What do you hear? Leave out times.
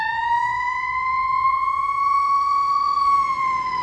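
Fire truck siren wailing.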